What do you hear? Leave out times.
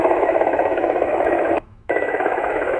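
Navy helicopter flying at a distance, heard through a phone video as a steady rushing noise with a thin steady whistle.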